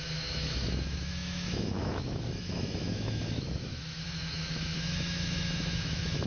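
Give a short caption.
Xtreem Fly Eye camera drone's electric motors and propellers whining in flight, heard close up from its onboard camera. The whine's pitch shifts up and down over a rough rumble of wind on the microphone.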